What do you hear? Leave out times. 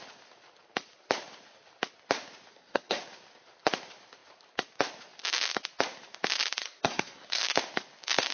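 A 32-shot 0.6-inch firework cake firing shot after shot.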